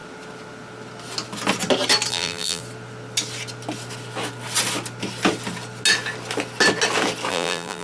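Long steel ruler being lifted, slid and set down on a foamboard sheet, with irregular metallic clinks and taps; the two loudest come about six and seven seconds in.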